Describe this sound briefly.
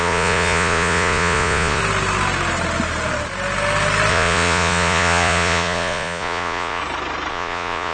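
Small motor of a homemade toy tractor running under load.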